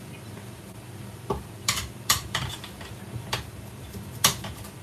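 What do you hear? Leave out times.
Metal spoon clicking and scraping against a stainless-steel ring mould while pressing mashed potato into it.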